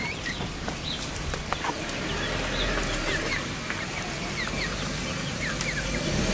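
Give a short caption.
Young silkie chickens giving short, high calls and soft clucks while they forage.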